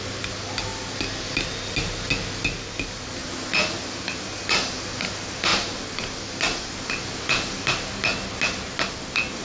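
Hammer tapping an oil seal into a WW2 Grant tank suspension housing. About two dozen metallic strikes land at roughly two to three a second, each with a short ring, and they get harder about three and a half seconds in.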